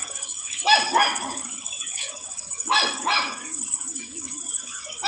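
A dog barking in short calls, about five barks falling in pairs.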